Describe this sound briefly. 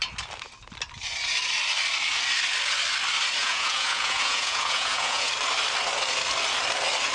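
8-inch Fin Bore hand ice auger cranked down through lake ice, its blades scraping and chipping the ice in a steady, gritty rasp.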